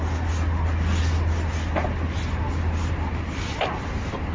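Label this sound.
footsteps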